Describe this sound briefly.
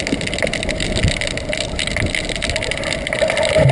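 Underwater ambience heard through a GoPro's waterproof housing: a steady, muffled wash of water with dense fine crackling and a few soft thumps.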